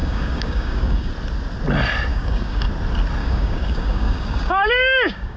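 Wind buffeting the microphone over surf breaking and water rushing along a sea kayak's hull in rough sea. About four seconds in, a paddler lets out a short, high whoop, and then the sound fades out.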